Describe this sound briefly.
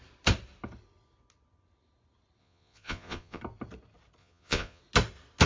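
Repeated hammer blows on a steel car door hinge held in a bench vise, struck to drive out its worn hinge pin, which does not budge.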